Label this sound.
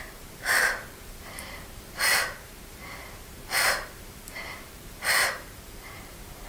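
breathing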